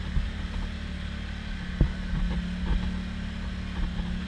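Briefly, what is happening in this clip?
ATV engine running steadily under throttle as it rides through mud, with scattered knocks and clatter.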